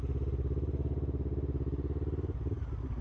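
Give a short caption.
Honda CB500's parallel-twin engine running while riding slowly in traffic, with the throttle opened and closed several times, each opening bringing a rise in engine note over a steady low rumble.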